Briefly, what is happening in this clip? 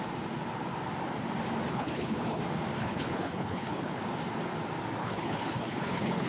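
Steady outdoor background noise, an even hiss with a low hum under it and a few faint ticks.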